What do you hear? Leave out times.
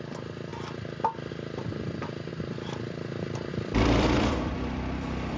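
Small gasoline engine on a Woodland Mills HM126 bandsaw mill running steadily.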